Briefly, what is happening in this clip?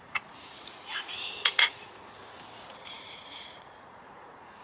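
A metal spoon clinking against a titanium camping mug and pot while stirring food: scattered sharp clinks.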